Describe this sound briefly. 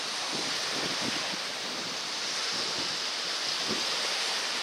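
Sea surf breaking and washing ashore, with wind buffeting the microphone.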